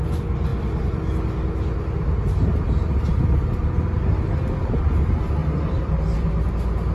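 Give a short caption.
Dennis Trident double-decker bus under way, heard from the upper deck: a steady diesel engine and drivetrain drone with road noise, its pitch shifting as the bus changes speed.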